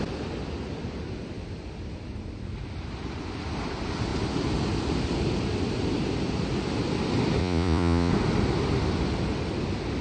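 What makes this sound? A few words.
ocean waves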